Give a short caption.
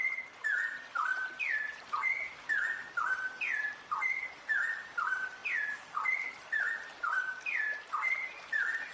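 Female straw-headed bulbul (cucak rowo) calling in a long unbroken run.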